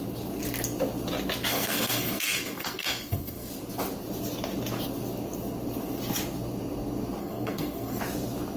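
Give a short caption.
Plastic bottles being handled on a stone countertop.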